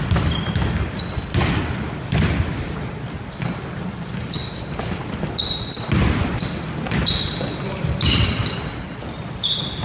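A basketball dribbled on a hardwood gym floor, with sharp bounces every half second or so at first. From about halfway in come short, high squeaks of sneakers on the wooden court, mixed with a few more bounces.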